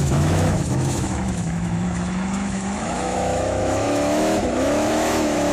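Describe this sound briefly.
Formula offroad buggy's V8 engine revving hard, its pitch rising and falling again and again with the throttle.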